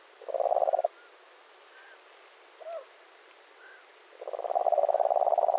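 European nightjar churring: a rapid, dry, pulsed trill, first in a short burst about half a second in, then in a longer burst of about two seconds near the end, with a few faint short chirps between.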